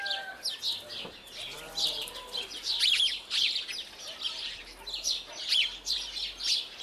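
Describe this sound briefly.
Farmyard birds: chickens clucking now and then over a constant, dense high-pitched chirping and tweeting of birds.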